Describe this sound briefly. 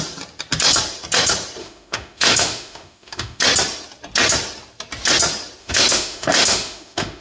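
A pneumatic air nailer shooting nails into cedar fence pickets.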